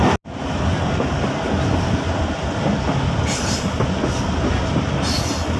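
Passenger train running, heard from inside the coach: a steady rumble and rattle of the wheels on the track. Two short high-pitched hisses come around the middle and near the end.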